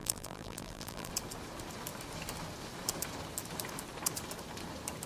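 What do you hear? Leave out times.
Steady rain.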